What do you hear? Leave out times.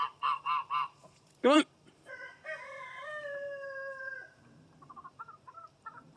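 Backyard poultry calling.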